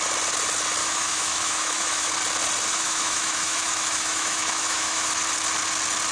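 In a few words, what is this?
chainsaw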